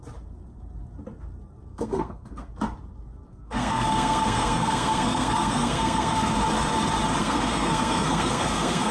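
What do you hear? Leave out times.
A few knocks.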